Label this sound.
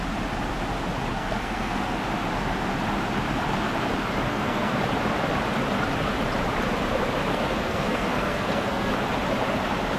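rushing water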